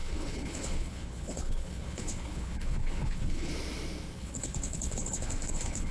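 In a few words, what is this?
computer mouse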